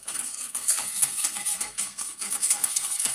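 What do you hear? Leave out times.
Wire balloon whisk beating flour into milk for a béchamel in a stainless-steel saucepan, its wires scraping and ticking rapidly and continuously against the sides and bottom of the pan.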